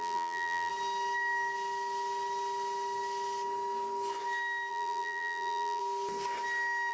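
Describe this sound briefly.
2.0 kW high-frequency spindle of a DATRON M8Cube CNC milling machine whining at a steady high pitch while a small cutter engraves and mills an aluminium panel.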